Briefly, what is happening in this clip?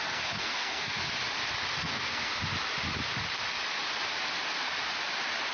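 Waterfall's water pouring into its plunge pool.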